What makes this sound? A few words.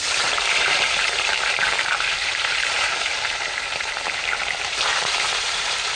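frying fish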